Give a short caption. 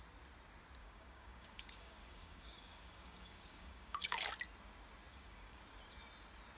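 Water in a plastic tub.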